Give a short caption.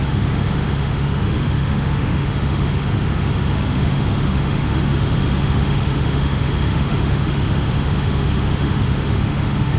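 Helicopter in flight, heard from inside the cabin: a steady, loud drone with a strong low hum and a faint high whine over it.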